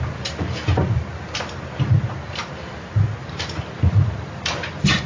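Hand caulking gun clicking as its trigger is squeezed again and again, pushing out dabs of silicone along a timber batten: short sharp clicks, roughly two a second at an uneven pace, most with a low knock.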